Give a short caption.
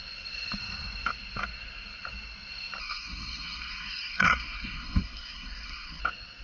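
Distant F-15 jet engines running on the runway, heard as a steady high whine.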